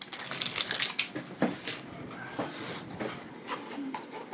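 Boxes and packaging being handled and set down on a glass tabletop: rustling with light knocks and taps, busiest in the first two seconds and sparser after.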